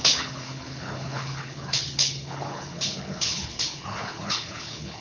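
A Saint Bernard and a Bernese Mountain Dog play-fighting: low growling and dog vocalizing, with a scatter of sharp clicks and knocks as they grapple.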